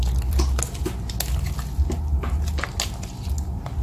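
Hands squeezing and kneading sticky slime mixed with small beads, giving irregular wet clicks and crackles.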